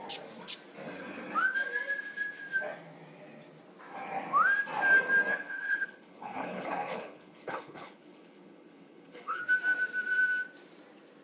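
Three whistles, each sliding up and then held on one steady note for about a second, among a crowd of dogs and puppies scuffling and yapping. A few sharp clicks come near the end.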